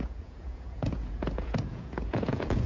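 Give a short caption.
Fireworks display: aerial shells bursting in rapid volleys of sharp bangs and crackles, over a steady low rumble.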